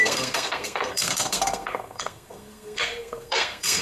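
Backgammon checkers and dice clicking and clacking on the board: a quick run of sharp clicks over the first two seconds, then a few more near the end.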